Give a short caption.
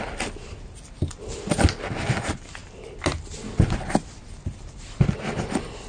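Small plastic nail-gel jars being unpacked and set down one by one on a paper-towel-covered table: scattered light clicks and taps with faint rustling of handling in between.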